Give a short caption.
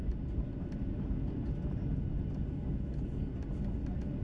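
Steady cabin noise inside a Boeing 737-800 as it taxis: a low, even rumble and drone from its CFM56 engines at taxi power and the airframe rolling over the taxiway.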